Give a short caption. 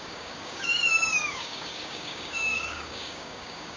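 Kitten mewing.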